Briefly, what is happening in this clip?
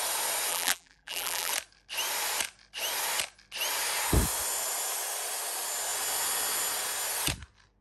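Hilti SF 6H-A22 22V brushless cordless hammer drill-driver running free, unloaded, in a series of trigger pulls.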